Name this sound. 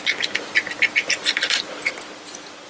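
ink scraper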